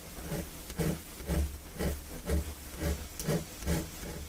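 Rhythmic hand-stroke rubbing or scraping, about two strokes a second in an even back-and-forth rhythm, from hand work on the small pistol parts close to the microphone.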